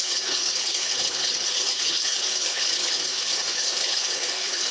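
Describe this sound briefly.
Electric hand blender with a chopper bowl attachment running steadily, grinding nuts.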